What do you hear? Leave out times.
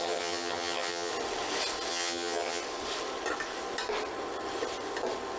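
Metal spatula stirring and tossing fried idli pieces in a thick sauce in a metal kadai, scraping and knocking against the pan at an irregular pace over a steady sizzle.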